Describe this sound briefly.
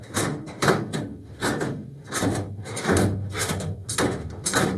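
Work noises in a small room.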